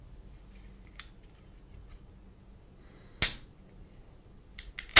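A few sharp clicks and knocks from a drink can being handled: one strong one about three and a half seconds in, then a quick cluster near the end, the last the loudest.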